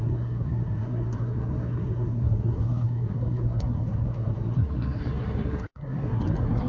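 Car interior road noise while driving: a steady low engine and tyre hum. It cuts out for an instant about five and a half seconds in, then grows louder near the end.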